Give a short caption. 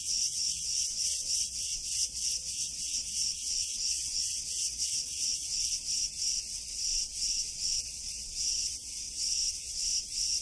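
A chorus of cicadas buzzing continuously.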